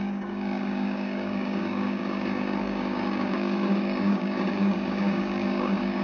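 Compact Cook Elite cooking robot's motor running with a steady hum, turning its blade through grated vegetables and water at the start of a cooking program.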